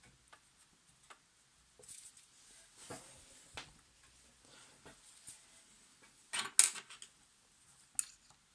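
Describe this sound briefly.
Scattered light metal clicks and clinks of small steel sewing-machine parts being handled, as a steel bushing is slid onto the machine's bare main shaft and set in place.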